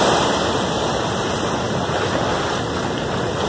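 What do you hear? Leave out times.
Small ocean waves breaking and washing up a sandy beach.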